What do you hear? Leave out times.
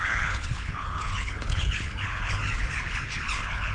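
A flock of crows cawing again and again.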